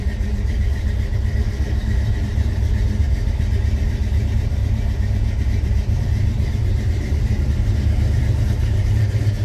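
A 351 V8 with a four-barrel carburetor idling steadily, already warm, heard from inside the cab.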